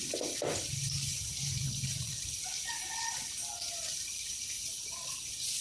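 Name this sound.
frying food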